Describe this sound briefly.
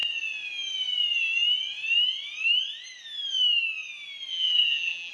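Fire alarm sounders going off during a test of an Asenware addressable fire alarm system.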